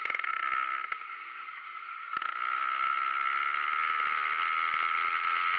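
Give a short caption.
Motorized bicycle's small gasoline engine running while riding, its pitch rising and falling with the throttle. Frequent knocks and rattles come from the bike jolting over rough ground.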